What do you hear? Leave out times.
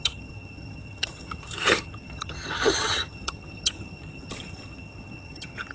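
Cooked king crab leg shell being bitten and eaten: sharp crunches and clicks of shell between the teeth.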